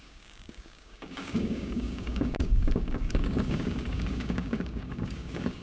Stasi Archive, Halle-Neustadt
Stasi, archive, Halle-Neustadt, DDR, files, Background Listening Post
Halle, Germany, September 2010